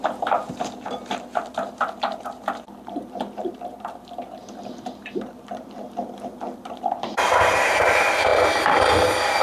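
Wooden spoon stirring homemade mayonnaise in a glass bowl, tapping and scraping against the glass about four times a second. About six and a half seconds in, an electric hand mixer starts, its motor whirring loudly as the beaters whip the mayonnaise.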